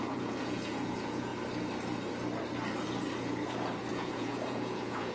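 Shower drain bubbling and churning as water from a draining washing machine backs up into it, over a steady low hum. The backing-up is a plumbing fault the owners can't explain.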